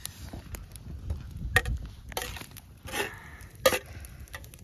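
Scattered clinks and scrapes of a metal utensil on a steel pan as chopped coriander is scraped into a pot of cooking curry.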